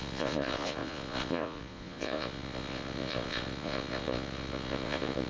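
Scattered sharp metallic clinks and knocks: a lawn tractor mower blade, its nut and an air impact wrench being handled and set down on the steel mower deck. A steady low mechanical hum runs underneath.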